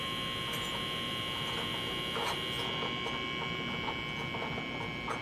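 Homemade air compressor running steadily with a high-pitched whine and a few light ticks. It is pumping air into a car's air-conditioning system, building pressure toward about 200 psi for a leak test.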